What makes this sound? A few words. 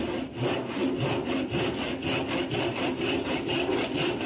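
hand saw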